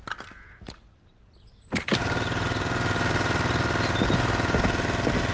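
Hedge trimmer: a few light clicks and knocks as it is picked up, then about two seconds in its motor starts suddenly and keeps running with a steady buzz.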